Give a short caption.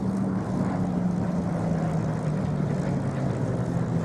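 V12 piston engines of Hispano Buchon and Spitfire warbird fighters, running hard as the aircraft fly past.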